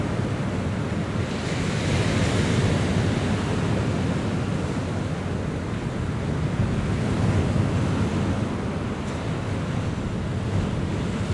Soundscapes > Nature
Stormy sea on the island of Elba. Taken in a sheltered spot. What a spectacle!
beach, coast, ocean, sea, stormy, water, wave